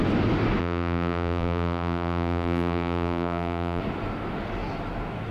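Airbus A320-214's CFM56-5B turbofan engines at takeoff thrust as the jet accelerates down the runway: a steady, deep jet noise that slowly fades as the aircraft moves away.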